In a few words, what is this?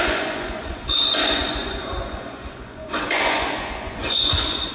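squash ball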